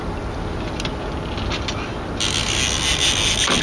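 Fishing reel ratcheting while a hooked sturgeon is fought on the rod: faint scattered clicks at first, then about two and a half seconds in a dense, high buzzing run of clicks for about a second and a half that stops abruptly.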